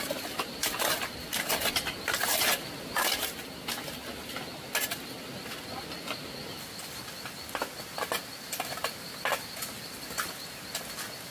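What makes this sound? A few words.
kitchenware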